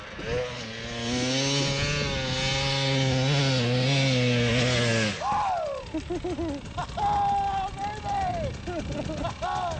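Husqvarna FX350 dirt bike's 350cc four-stroke single pulling at a steady, high engine speed up a hill climb, the pitch sagging slightly before it drops off about four and a half seconds in. It is followed by short throttle blips and revs at the crest.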